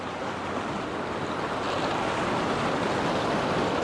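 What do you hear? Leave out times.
Sea surf washing against a concrete tetrapod breakwater.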